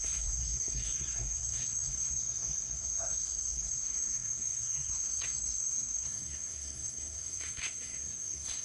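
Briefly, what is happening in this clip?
Insects calling in rural surroundings.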